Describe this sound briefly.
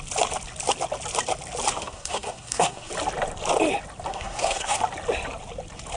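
Sea water splashing and slapping against the hull of a small outrigger fishing banka, in many short, irregular splashes.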